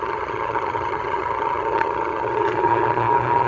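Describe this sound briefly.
A steady motor hum with several fixed tones, holding an even pitch.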